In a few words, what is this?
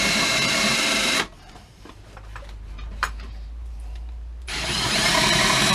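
drill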